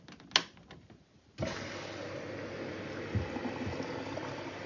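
A few sharp clicks from the Miele Novotronic W715 washing machine's programme selector dial, then about a second and a half in the cold-water inlet valve opens and water rushes steadily into the machine as it starts to fill for the rinse. A couple of low thuds come from the machine while it fills.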